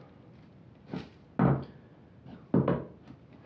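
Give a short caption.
Wooden-bodied hand plane shaving a European beech board to flatten it, each push a rasping swish.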